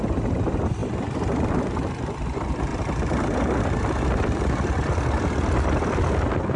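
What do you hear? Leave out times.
Motorcycle engine running while riding, with wind buffeting the microphone.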